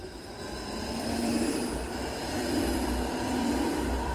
Sound effects > Vehicles
tram rain 09
rain, tram, motor